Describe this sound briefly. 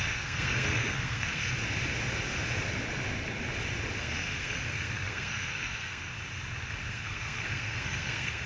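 Steady wind rushing over a helmet-mounted camera as a skydiver flies under an open parachute canopy, with a low rumble beneath the hiss.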